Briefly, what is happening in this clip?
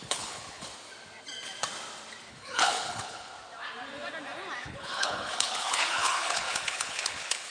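Badminton rackets striking a shuttlecock during play in a hall.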